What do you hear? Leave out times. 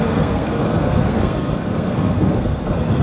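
Wind rushing over the microphone of a bike-mounted action camera on a fast road-bike descent.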